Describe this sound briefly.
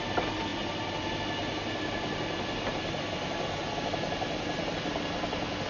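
Electric rack-railway train of the Tramway du Mont-Blanc passing slowly close by: a steady whine of its drive over a rumbling running noise.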